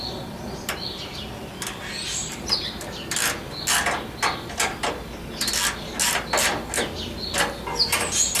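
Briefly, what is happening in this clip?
Hand socket ratchet with a size 11 socket clicking in short runs, with scattered metal clicks and knocks, as nuts are hand-tightened on a gas grill's steel frame.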